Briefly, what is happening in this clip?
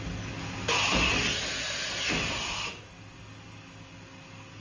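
2007 Makino a71 horizontal machining center powered up, giving a steady hum with several steady tones.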